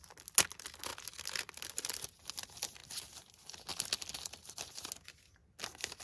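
Clear plastic packaging being opened and handled, crinkling and rustling. There is a sharp crack right at the start and another about half a second in.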